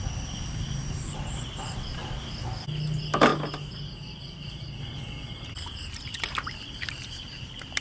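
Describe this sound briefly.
Water sloshing and trickling in a basin of live blue crabs as gloved hands lift and handle them, with a few sharp clicks of shell and scissors. A steady pulsing insect chirp runs behind.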